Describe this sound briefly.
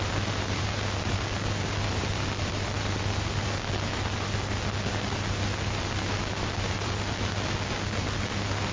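Steady hiss with a low, even hum from the soundtrack of an old 1950s film, with no other sound.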